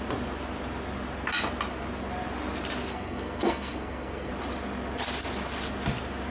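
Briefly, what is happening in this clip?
A few sharp clicks and knocks of a hard plastic monitor stand base being handled and set down.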